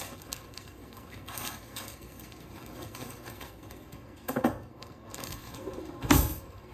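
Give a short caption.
Kitchen handling sounds while green beans go into an electric food steamer: a plastic bag being handled, with scattered light clicks and taps.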